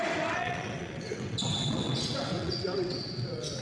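Pickup basketball game on a hardwood gym floor: the ball bouncing, with players' voices calling out in the hall. From about one and a half seconds in come several short, high-pitched squeaks typical of sneakers on the court.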